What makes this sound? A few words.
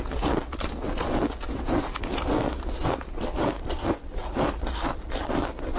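ice eating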